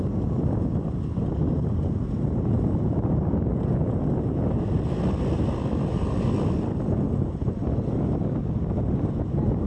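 Strong wind buffeting the microphone in a steady low rumble, with surf washing behind it.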